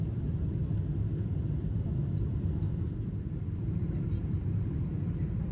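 Steady low rumble of a Boeing 777-200 airliner heard from inside the passenger cabin: engine and airflow noise.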